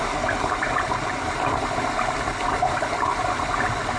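Marinated pork loin frying in melted Iberian lard. The fat bubbles and crackles steadily with many small pops.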